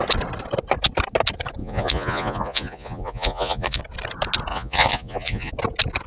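Acer Nitro laptop's plastic case being handled on a work mat and a screwdriver set to its bottom-cover screws: irregular small clicks and taps, with two sharper clicks about four and a half seconds in.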